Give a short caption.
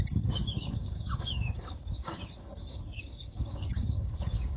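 Common myna nestlings begging: a rapid, unbroken stream of short, high, shrill cheeps as the hungry chicks gape to be fed.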